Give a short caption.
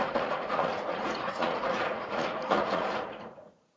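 Washing machine drum turning during the wash.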